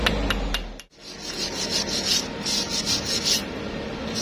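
A chipping hammer taps slag off a stick-weld bead on steel tube a few times. After a short break, a steel wire brush scrubs the bead clean in rapid rasping strokes.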